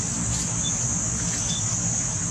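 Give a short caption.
Steady high-pitched insect chorus from the forest, running without a break over a low steady hum, with a few faint clicks.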